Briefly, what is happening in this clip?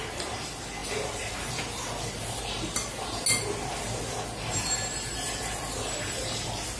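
Metal serving spoon clinking against a stainless steel plate and a serving bowl as curry is spooned onto rice: a few sharp, separate clinks.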